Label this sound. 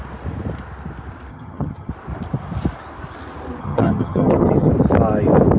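car body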